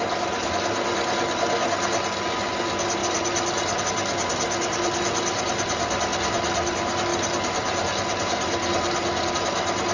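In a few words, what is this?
lathe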